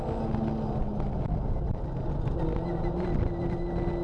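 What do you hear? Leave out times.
Škoda 130 LR rally car's rear-mounted four-cylinder engine pulling hard, heard from inside the cabin. The pitch climbs, drops back with each gear change and climbs again, over heavy road and tyre rumble.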